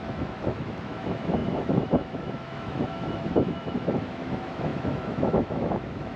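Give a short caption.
Wind buffeting the microphone in uneven gusts.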